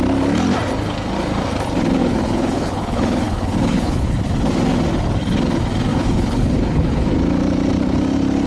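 Suzuki DR650's single-cylinder four-stroke engine running under way on a dirt trail, its note rising and falling with the throttle, over a steady low rumble.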